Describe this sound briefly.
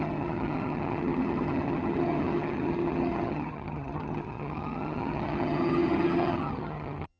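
JCB 3DX backhoe loader's diesel engine running and revving up and down over and over as it works its loader.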